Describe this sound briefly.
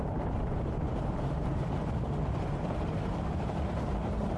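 Steady wind buffeting on the microphone over a BMW Z4 M40i's turbocharged inline-six running as the car drives.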